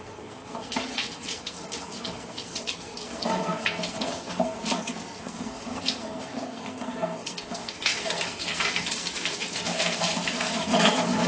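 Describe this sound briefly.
Shower running: water spraying from the showerhead and splashing onto hair and the tub.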